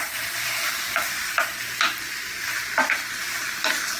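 Diced chicken and sausage sizzling in a nonstick skillet, stirred with a wooden spatula that knocks and scrapes against the pan about six times at irregular intervals.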